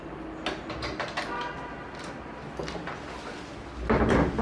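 A window being slid shut: small knocks and rattles, then a louder, short scraping sound about four seconds in.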